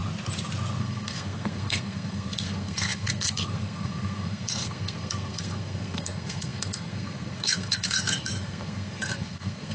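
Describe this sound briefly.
Small metal spoon scraping and clinking against a miniature steel wok as rice is stirred in it, in scattered light clicks, over a steady low hum.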